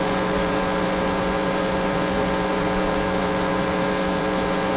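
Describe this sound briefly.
Steady electrical mains hum from the audio feed: a constant buzz made of several steady tones, with a few faint brief noises now and then.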